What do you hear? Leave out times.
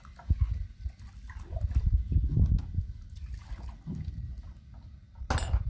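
Metal cups and a pot being washed by hand in a basin of water: water sloshing and splashing, with clinks and a few sharp clatters of metal against metal.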